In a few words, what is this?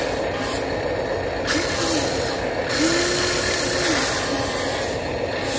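RC excavator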